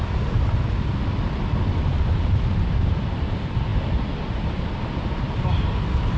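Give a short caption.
Wind from a paraglider's forward flight buffeting the action camera's microphone, a steady low rumble.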